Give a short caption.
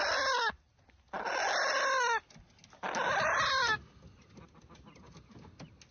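Chicken squawking.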